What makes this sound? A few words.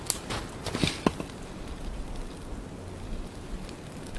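footsteps and sticks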